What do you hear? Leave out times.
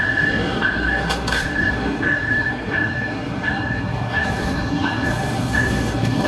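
Amtrak passenger train led by a Siemens ALC-42 Charger locomotive rolling through, with a crossing bell ringing in a steady run of strikes.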